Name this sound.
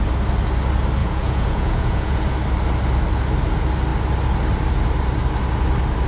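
truck engine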